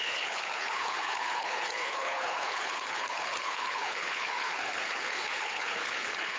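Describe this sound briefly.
A hall audience and the choir applauding.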